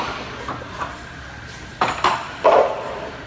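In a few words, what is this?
leg press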